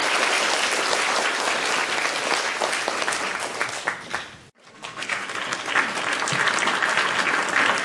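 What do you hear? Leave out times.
Audience applauding at the close of a conference talk, a dense steady clapping.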